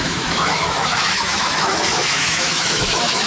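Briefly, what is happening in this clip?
Pressure-washer water jet hissing steadily as it sprays onto a soapy car floor carpet.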